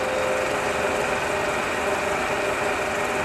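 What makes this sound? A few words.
engine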